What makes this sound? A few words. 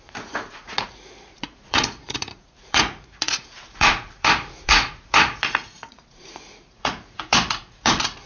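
hammer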